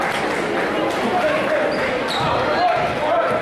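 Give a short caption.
Spectators talking over one another in a gymnasium with a basketball bouncing on the hardwood court, in a large room's echo.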